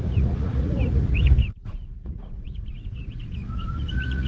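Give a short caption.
Small birds chirping outdoors.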